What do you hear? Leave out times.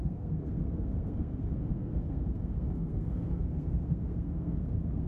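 Cabin noise of an Airbus A320 on final approach: a steady rush of engines and airflow.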